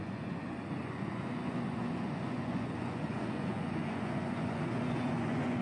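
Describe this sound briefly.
XCMG LW300FN wheel loader's diesel engine running as the machine works a log grapple, its revs rising and falling.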